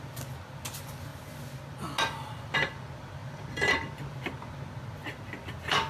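Metal clinks and knocks as a fourth-gen Toyota 4Runner cast-iron brake rotor is handled and slid over the hub's wheel studs. Three separate knocks come in the middle, then a quick run of clinks with a brief metallic ring near the end.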